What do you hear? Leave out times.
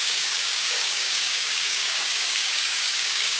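Small waterfall pouring into a rock pool.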